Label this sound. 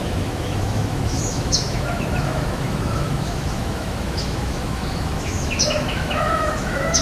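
rooster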